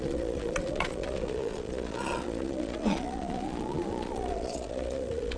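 A soft, long-held tone that slowly wavers up and down in pitch without a break, under a couple of quiet spoken words.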